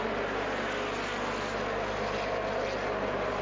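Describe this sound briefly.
Engines of a pack of open-wheel racing cars running at high revs, several pitches overlapping and rising and falling as the cars pass and accelerate.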